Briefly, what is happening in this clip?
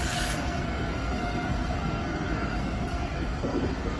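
A train running on the rails with a steady low rumble.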